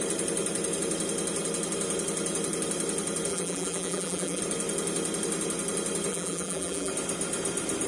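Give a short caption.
Common-rail diesel injector test bench running, a steady mechanical hum with a fast, even rattle as the injector is fired on the bench to check it.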